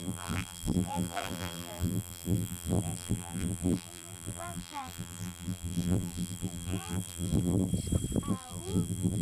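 A man's voice speaking in short, broken phrases.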